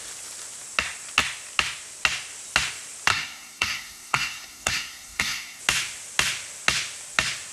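Axe blows driving a wooden tent stake into the ground. The knocks start about half a second in and come steadily at about two a second.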